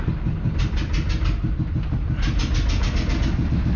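A wooden river boat's engine running at a steady low idle, with a rapid, uneven clatter over the low running sound.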